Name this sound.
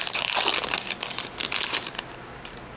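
foil wrapper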